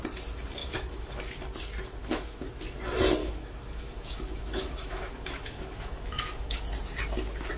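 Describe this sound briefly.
Close-miked ASMR eating sounds: wet slurps of noodles in broth and chewing, with chopsticks clicking against a glass dish.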